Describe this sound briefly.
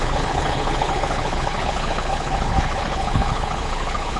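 DAF XF480's PACCAR MX-13 six-cylinder diesel idling steadily.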